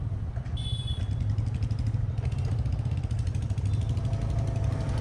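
Motorcycle engine idling steadily at a standstill, with a brief high-pitched tone about a second in.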